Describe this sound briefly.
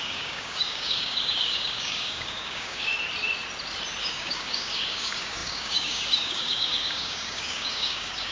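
A creek running steadily.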